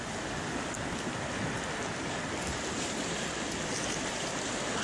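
Steady wash of small sea waves lapping and splashing against the rocks of a cove.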